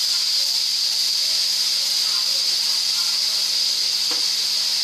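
Mushrooms and vegetables frying in a pan, sizzling steadily, with a low steady hum underneath and one short click about four seconds in.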